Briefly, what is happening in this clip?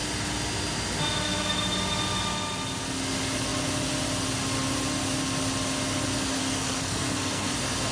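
AXYZ 5018 multi-spindle CNC router running and cutting a board, its spindles and dust extraction making a loud, steady machine noise.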